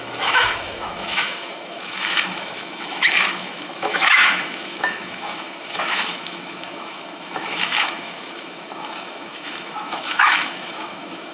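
Seasoned pickled radish strips being tossed and squeezed by a gloved hand in a glass bowl: irregular wet squishing and rustling about once a second, the loudest a little before the middle.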